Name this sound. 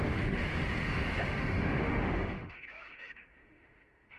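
balloon burner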